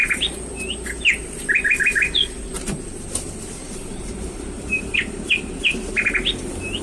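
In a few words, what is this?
bird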